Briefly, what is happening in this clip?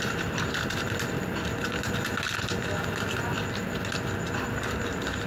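Flat plastic strapping strips being woven by hand on a hard floor: faint, scattered clicks and scrapes as the strips are slid, bent and pressed into place.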